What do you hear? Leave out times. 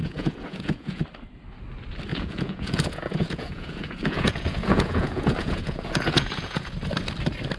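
Wheelbarrow loaded with snow being pushed over frozen, icy ground.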